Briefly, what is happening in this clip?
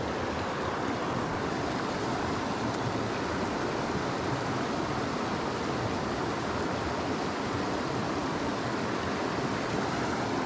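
Steady rush of a shallow mountain stream running over rocks and riffles, an even wash of water noise.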